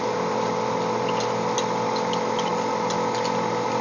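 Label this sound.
keyboard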